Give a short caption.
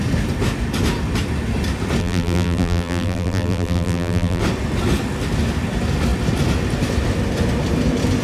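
Long passenger train of red LHB coaches passing on the near track: a steady rumble of wheels on the rails, with a continual clickety-clack of clicks running through it.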